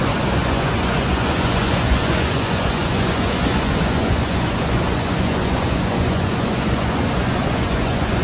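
Rio Celeste waterfall pouring into its pool: a loud, steady rush of falling water that cuts off suddenly just before the end.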